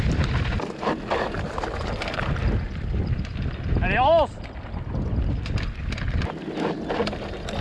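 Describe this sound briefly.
Wind buffeting the microphone and a mountain bike's tyres rolling over a bumpy dirt trail during a fast downhill run, with the bike rattling.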